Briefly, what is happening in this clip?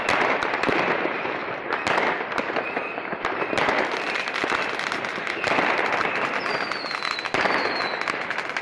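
New Year's Eve fireworks and firecrackers going off all around without a break: a dense, overlapping barrage of bangs and crackling.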